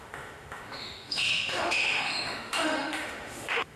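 Table tennis ball clicking off bats and table in a rally: a string of sharp pings, louder and ringing in the second half, with a last sharp knock just before the end.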